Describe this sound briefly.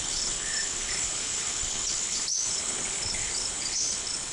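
Steady high-pitched insect chorus.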